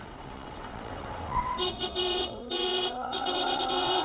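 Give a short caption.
A car horn honking.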